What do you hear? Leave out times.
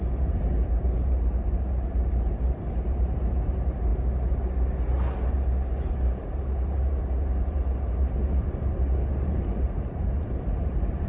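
Steady low rumble of a car's engine and tyres on pavement, heard inside the cabin while driving, with a few faint clicks.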